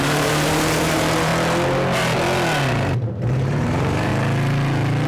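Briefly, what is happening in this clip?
Mercedes-Benz CLK coupé doing donuts, its engine revving hard with the pitch rising and falling again and again, and its tyres squealing as they spin.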